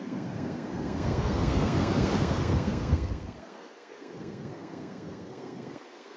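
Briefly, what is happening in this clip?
Ocean surf breaking and washing over a rock ledge, with wind gusting on the microphone.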